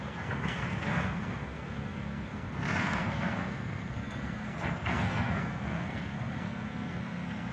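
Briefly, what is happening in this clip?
Tracked hydraulic excavator's diesel engine running steadily as the machine demolishes a building.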